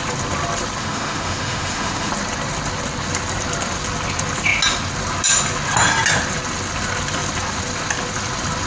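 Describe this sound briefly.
A stew simmering on low heat in a wok, a faint steady sizzle and bubble as the cornstarch-thickened sauce cooks. A spatula or spoon clinks and scrapes against the wok now and then.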